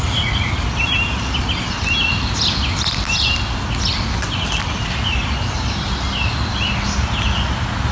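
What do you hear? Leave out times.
Songbirds chirping and singing in short, repeated high notes, several at once, over a low steady rumble.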